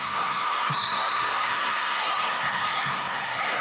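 Sneakers squeaking on a gym's wooden volleyball court, with a volleyball struck sharply about a second in and again near three seconds, over a steady background of crowd chatter in a large hall.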